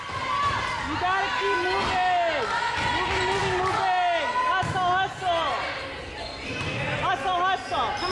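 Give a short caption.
Volleyball rally in a large gym: sharp slaps of the ball being struck, with girls' shouts and calls from players and spectators throughout.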